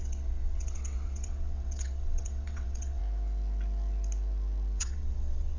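Computer mouse clicks, a scattered run of light clicks with the sharpest about four and a half seconds in, over a steady low hum.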